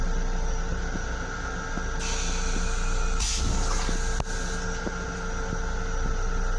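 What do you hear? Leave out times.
Steady rumble of an LIRR M7 electric railcar running, with steady hum tones over it, heard from inside its restroom. Three bursts of hiss cut in.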